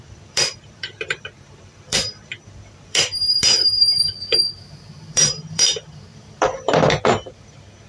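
Hammer blows on the end of a jammed sewing machine shaft: about eight sharp metal strikes at uneven intervals, one leaving a brief ring, with a quick flurry near the end. The shaft has seized and is being knocked free.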